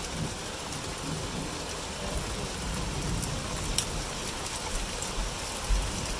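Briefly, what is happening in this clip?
Rainstorm pouring steadily on a lawn and a wooden deck, with occasional sharp ticks of drops striking nearby surfaces.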